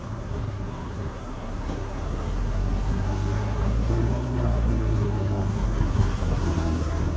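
Hybrid double-deck bus pulling away, heard from inside the passenger saloon. Its low drive drone builds over several seconds, then eases off a little near the end.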